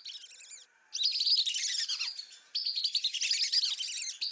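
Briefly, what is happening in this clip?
A flock of whistling ducks (belibis) giving high, shrill whistled calls in quick overlapping bouts with short pauses between them. It is a looped lure-call recording made to draw whistling ducks in.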